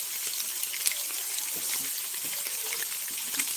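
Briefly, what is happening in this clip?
Batter-coated chicken strips frying in hot oil in a pan.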